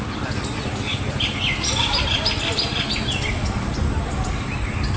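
Small birds chirping: a quick run of short high notes for about two seconds, starting a little over a second in, over a steady low rumble.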